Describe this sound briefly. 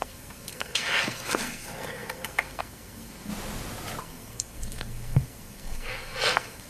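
Scattered faint clicks, rustles and soft handling noises as a small handheld wireless keyboard is picked up and held.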